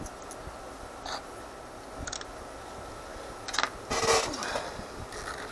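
Small screwdriver turning a screw into a plastic model engine: faint clicks and scrapes of metal on plastic and of handling, with a louder scrape-and-rustle about four seconds in.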